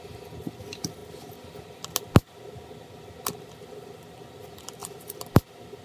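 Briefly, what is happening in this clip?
Handling noise from gloved hands working a fan's wire leads and connector: a scattering of sharp, irregular clicks and taps.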